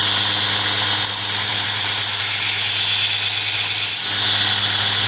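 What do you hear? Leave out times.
Belt grinder running with a steady motor hum while a hardened damascus steel blade is ground flat on a 120-grit belt, giving a steady abrasive hiss.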